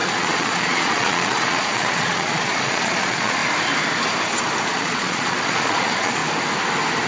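Steady rain falling, a little heavy, an even hiss with no let-up.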